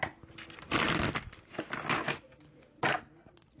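A deck of oracle cards being handled and drawn: a few short rustling, sliding bursts of card stock, the longest about a second in, and a sharp tap near the end.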